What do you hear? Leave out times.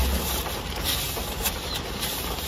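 Steady low rumble and hiss inside a car, with a few faint ticks.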